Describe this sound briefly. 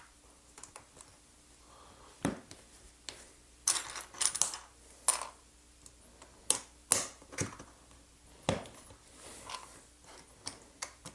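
Plastic LEGO bricks clicking and clattering as they are handled and pressed onto a plate: irregular sharp clicks, some in quick clusters of several.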